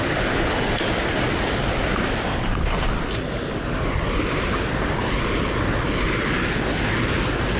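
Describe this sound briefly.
Wind buffeting the microphone outdoors: a steady rushing noise, heaviest in the low end.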